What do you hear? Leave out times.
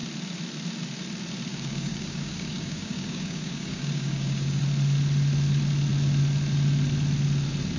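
Kia Rio's 1.6 GDI four-cylinder engine idling steadily.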